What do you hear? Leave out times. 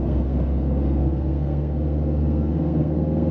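Car engine and road noise heard from inside the cabin while driving, a steady running note that shifts in pitch a few times.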